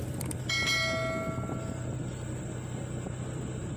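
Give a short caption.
Motorcycle engine running steadily at road speed, with wind rushing over the microphone.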